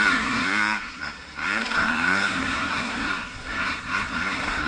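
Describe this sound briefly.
Yamaha YZ250F single-cylinder four-stroke motocross engine racing, heard close up from on the bike: the engine note swells and drops back several times as the throttle is opened and shut, its pitch wavering up and down.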